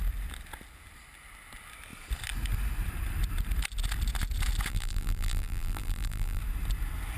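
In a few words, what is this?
wind noise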